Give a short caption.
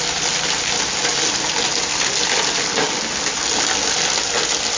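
Heavy rain pouring down onto wet pavement, a steady hiss.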